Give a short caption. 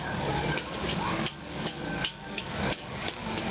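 Noodles frying in a hot wok with a steady sizzle, while a spatula stirs and tosses them, scraping and knocking against the wok several times.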